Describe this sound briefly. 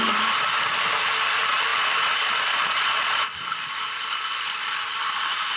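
NutriBullet Pro 900-watt personal blender running, crushing frozen fruit into a thick smoothie.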